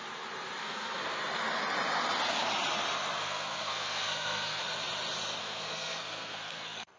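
1967 Jeepster convertible driving past: engine and tyre noise build as it approaches, peak about two seconds in as it goes by, and stay strong as it pulls away, then cut off suddenly near the end.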